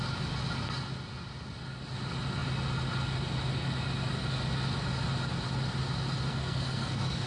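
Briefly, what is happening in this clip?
Steady vehicle noise heard inside a moving car's cabin: engine and road noise with a low drone and a thin high whine, alongside a BNSF freight train's diesel locomotives.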